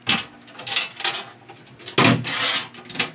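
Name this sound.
fire alarm panel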